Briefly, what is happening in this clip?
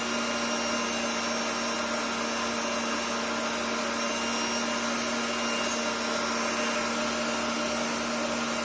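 Kenwood Chef XL stand mixer whisking eggs and sugar at speed in its steel bowl: a steady motor whine.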